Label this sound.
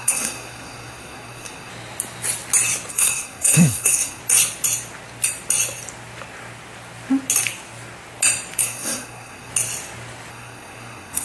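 chopsticks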